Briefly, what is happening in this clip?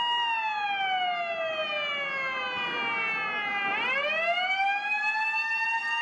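Several ambulance and emergency-vehicle sirens sounding at once: a layer of steady siren tones throughout, and over it a wailing siren that slowly falls, rises and falls again.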